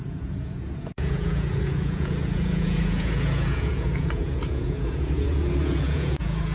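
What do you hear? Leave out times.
A steady low rumble with a few sharp clicks scattered through it.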